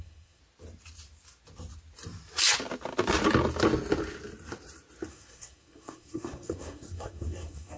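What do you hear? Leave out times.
Water draining from an opened plug on the underside of a Navien tankless water heater into a plastic bucket: scattered drips and handling knocks.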